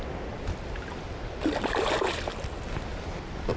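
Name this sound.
fish splashing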